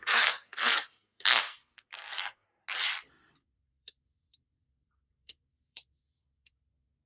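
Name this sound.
magnetic balls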